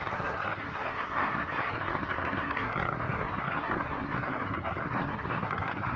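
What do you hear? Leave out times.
Steady rush of wind on the microphone of a moving vehicle, mixed with road and engine noise, with small swells in level.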